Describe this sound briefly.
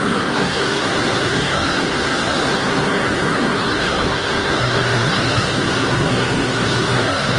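Upright vacuum cleaner running on carpet.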